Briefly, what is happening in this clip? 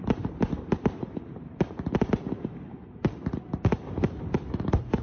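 Aerial fireworks shells bursting in rapid succession.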